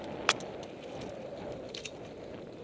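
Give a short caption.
Mountain bike riding along a dirt singletrack: a steady rushing noise of tyres and wind, with a handful of sharp knocks as the bike rattles over bumps.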